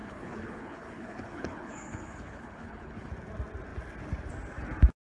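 Busy hall ambience of a wrestling warm-up: a steady hubbub with soft thuds of feet and bodies on the mats and a few brief high squeaks. The thuds come more often toward the end, and the sound cuts off abruptly after a louder thump shortly before the end.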